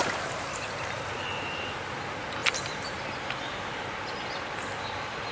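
Water splashing around hands and a fish held in a river's current, then the steady rush of the river flowing, with one sharp click about two seconds in.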